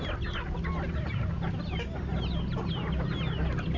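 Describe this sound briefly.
A flock of young chickens clucking and calling as they crowd in to feed, with many quick taps of pecking at the ground, over a steady low rumble.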